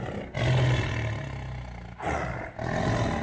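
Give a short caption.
Tiger growling and roaring.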